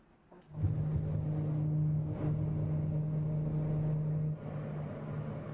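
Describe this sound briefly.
Airliner engines heard from inside the cabin on the runway.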